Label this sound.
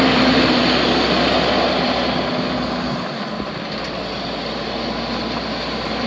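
diesel engine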